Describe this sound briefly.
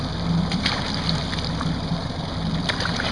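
A hooked fish thrashing and splashing at the surface beside the boat, in several separate bursts.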